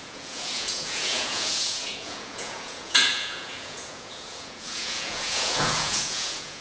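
Two slow swells of breathy hiss, each rising and fading over about two seconds, with a few sharp clicks in between.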